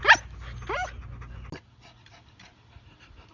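Bernese mountain dog puppy giving two high-pitched yelping barks, about half a second and half a second in. The sound drops to a much quieter background about one and a half seconds in.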